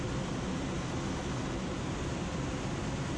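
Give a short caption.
Steady, loud rush of air streaming over a glider cockpit in flight, with no engine and no changes.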